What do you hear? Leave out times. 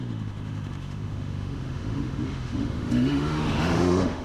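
Dirt bike engine revving as the bike rides along the trail, its pitch climbing and dropping several times.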